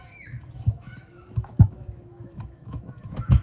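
Four sharp metal clicks and knocks as the parts of an Alarm Lock Trilogy keypad lever lock are handled and fitted back together. Faint children's voices in the background.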